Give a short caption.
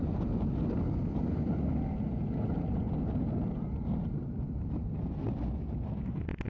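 Loud, steady wind rush on the microphone and track rumble from an Intamin steel roller coaster train running through its course at speed.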